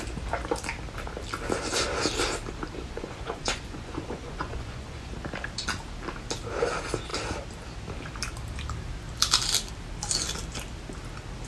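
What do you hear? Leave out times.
Close-miked eating: ramen noodles and tteokbokki slurped in several drawn-out sucks, between them wet chewing and biting with occasional crunches.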